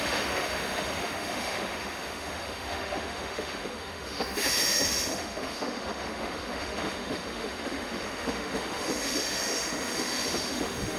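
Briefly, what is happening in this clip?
Electric multiple-unit trains running through a station, including a London Midland Class 350/1 Desiro passing along the platform, wheels running on the track.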